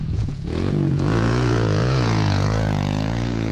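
Kawasaki KLX 140L's single-cylinder four-stroke engine being ridden hard on a dirt track, revving up and down with the throttle so that its pitch rises and falls.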